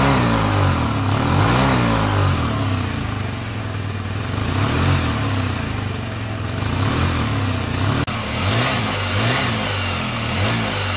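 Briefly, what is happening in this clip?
Honda CBR250R MC19's 250 cc inline-four engine running steadily.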